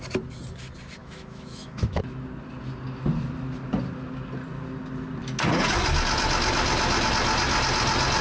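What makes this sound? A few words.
tractor engine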